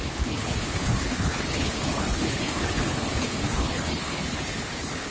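Summer wind blowing through trees and tall leafy plants: a steady rushing rustle of leaves, with wind buffeting the microphone in irregular low rumbles.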